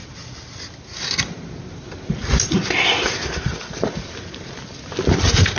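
A gloved hand digging through damp shredded cardboard bedding in a plastic worm bin: irregular bouts of rustling and crinkling. There is a sharp click about two and a half seconds in, and a heavier rustle with low bumps about five seconds in.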